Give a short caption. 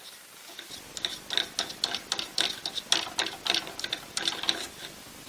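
Small standoffs being fitted by hand onto a carbon-fibre drone frame.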